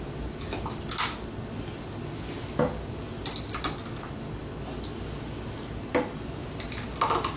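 Light plastic taps and clinks of a measuring pitcher against a plastic popsicle mold as strawberry lemonade is poured into the mold cups: a handful of short knocks spread a second or two apart, over a low steady hum.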